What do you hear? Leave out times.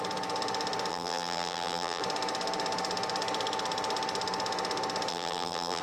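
Super 8 film projector running steadily: the even whirr and rapid clatter of its film-advance mechanism, with a constant high tone.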